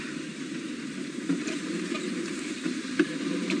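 Open safari vehicle driving slowly through the bush: a steady crackling hiss of the engine and tyres moving over the ground.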